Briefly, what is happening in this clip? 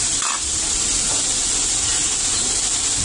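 Chopped duck meat sizzling in its own fat and soy sauce in a metal pot, with a spatula scraping and knocking against the pot as it is stirred.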